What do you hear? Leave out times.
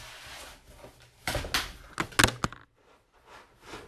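Cardboard shipping box being handled, first with a scraping rustle.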